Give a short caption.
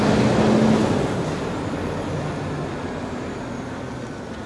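Diesel engine of a Scania P230 street sweeper truck pulling away.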